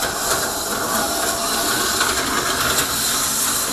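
HO-scale slot car running laps on plastic track: a steady hissing whir from its small motor and pickups on the rails, with a few light clicks.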